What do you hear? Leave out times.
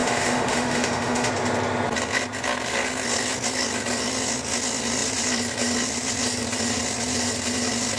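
A power drill-driver running in short bursts, driving screws through a steel hub flange into a wooden block.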